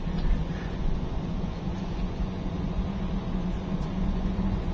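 Car engine and road noise heard from inside the cabin while driving: a steady low drone.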